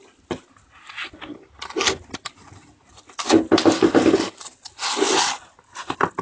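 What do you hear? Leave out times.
Paper wrapping being crinkled and torn off by hand in irregular rustling spells, with a few sharp knocks as the aluminium flashlights are set down on the table.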